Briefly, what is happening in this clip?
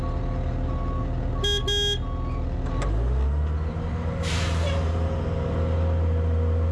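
Diesel loader and dump truck working: a backup alarm beeps steadily over a running diesel engine.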